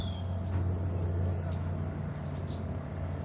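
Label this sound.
engine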